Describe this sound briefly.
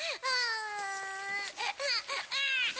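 Infant crying hard and without letup.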